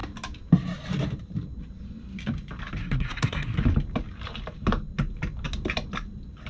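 Metal spoon stirring wet banana bread batter in a plastic mixing bowl: irregular clicks and taps of the spoon against the bowl with brief scrapes, the sharpest tap about half a second in.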